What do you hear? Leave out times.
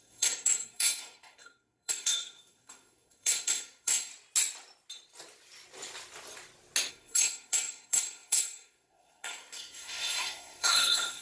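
Hand hammer striking a cold chisel to chip out ceramic floor tile and mortar. Sharp metallic clinks come singly and in quick runs of two to five, with stretches of scraping between them.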